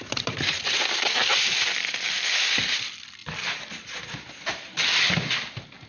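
Cardboard boxes and plastic packaging being handled and shifted about: dense rustling and scraping with many small knocks. It dies down about three seconds in, then comes back in a short burst around five seconds in.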